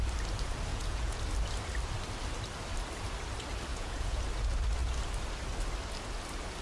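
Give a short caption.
Steady rain with scattered drop clicks over a low rumble that swells a few times.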